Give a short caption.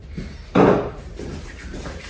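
Two sudden knocks.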